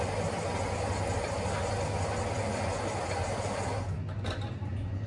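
Electric coffee grinder running for about four seconds, starting and stopping abruptly, over a steady low hum.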